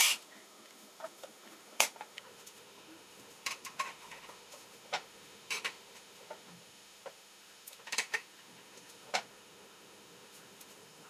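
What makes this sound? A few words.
cordless drill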